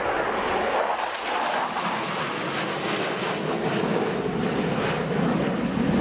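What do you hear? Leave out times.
Jet engines of four F-16 fighters flying past in close formation.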